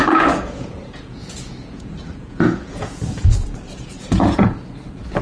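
Thin steel BGA stencils and the blue magnetic base of an iBGA 13 Max reballing platform being handled and set down in their box: scattered, irregular clicks and light knocks of metal on metal, several close together at the start and the rest spaced a second or so apart.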